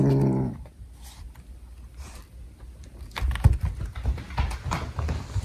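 Calico kitten growling low for about a second while holding a toy mouse in its mouth: a kitten guarding its prey toy. Later, a few scattered knocks with a low rumble.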